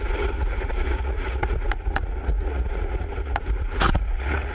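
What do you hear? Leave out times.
Water rushing and spraying against a water ski, picked up by a camera mounted on the ski, over a steady low rumble.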